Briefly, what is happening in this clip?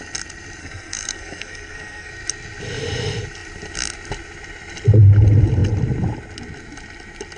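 Scuba regulator breathing underwater.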